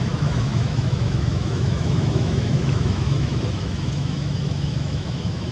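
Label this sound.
rumble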